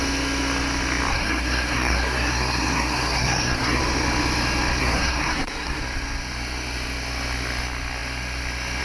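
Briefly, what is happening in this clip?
Electric RCA Chaos 600E RC helicopter hovering: the steady whine of its motor and drive gears over the whir of the rotor blades.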